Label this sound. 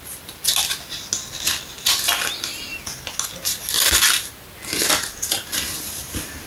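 fabric rustling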